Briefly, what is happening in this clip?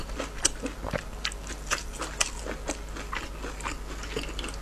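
Close-miked eating: biting into and chewing a soup-soaked fried egg and rice noodles in spicy broth, with many small wet chewing clicks and several louder slurps of noodles and soup. A steady low hum runs underneath.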